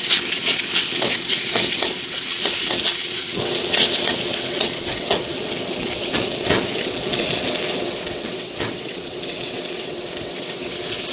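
Chicken pieces sizzling and frying in a hot wok over a gas flame turned up high. Sharp clacks of stirring come many times in the first half and only now and then later.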